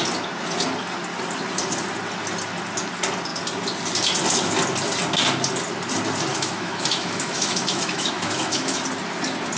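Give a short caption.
Kitchen tap running into a stainless steel sink as a sea snake is rinsed by hand under the stream.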